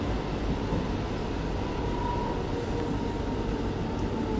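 Stockholm commuter rail X10 electric multiple unit running along the track: a steady low rumble of wheels and motors, with a faint whine that drifts slightly lower in pitch.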